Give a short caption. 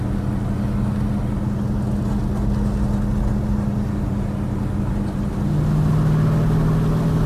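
1969 Dodge Super Bee's V8 engine running while driving, heard from inside the cabin along with road noise.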